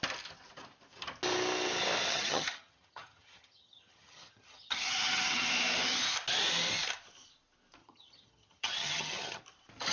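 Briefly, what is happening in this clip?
Cordless drill running in four short bursts on screws at the RV refrigerator's frame, its motor pitch rising and falling within each burst. Knocks and clicks of handling come between the bursts.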